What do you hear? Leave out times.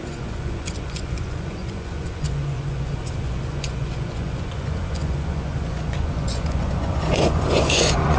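Small red-handled scissors snipping and clicking at irregular moments while roots are trimmed.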